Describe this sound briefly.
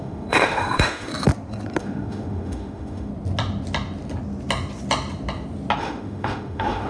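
A knife clicking and scraping on a plastic cutting board while a cooked blue crab's lungs are scraped out.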